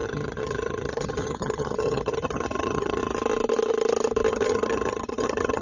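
Steady, loud rattling buzz of a small electric vibration motor shaking a metal tin can, a homemade mole, snake and bird repeller running on the ground.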